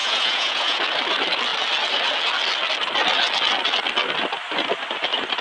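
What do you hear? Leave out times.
Road and wind noise of a vehicle on the move, a steady rushing hiss.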